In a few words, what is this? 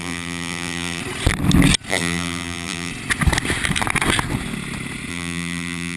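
dirt bike engine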